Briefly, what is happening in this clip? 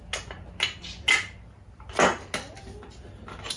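Scattered metallic clicks and clinks of a new brake caliper and its brake pads being handled and fitted together, about seven in all at uneven intervals.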